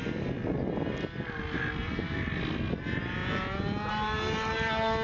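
Radio-controlled flying lawnmower model's motor and propeller droning in flight over a rough wind-like rumble. A steady buzzing tone comes in clearly a little past halfway through and holds.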